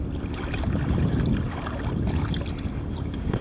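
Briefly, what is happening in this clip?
Wind buffeting the microphone at the waterline, with water lapping against a kayak's hull; the low rumble swells and eases irregularly.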